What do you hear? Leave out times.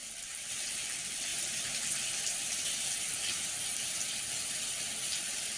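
Steady hiss of heavy rain and of vehicle tyres spraying through flooded, waterlogged streets.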